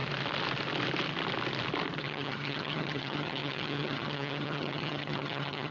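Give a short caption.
TIG welding arc on stainless steel: a steady hiss thick with fine crackle, with a low hum underneath.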